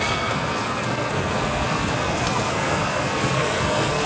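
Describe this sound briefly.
Saint-Étienne articulated tram approaching and passing close by at low speed.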